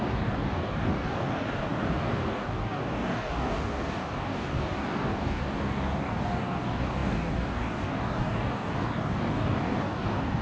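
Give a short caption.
Tram running along street track through city traffic, drawing nearer.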